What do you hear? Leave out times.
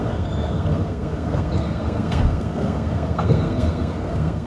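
Single-burner gas stove running under a stainless steel steamer pot: a steady low rush of burner flame.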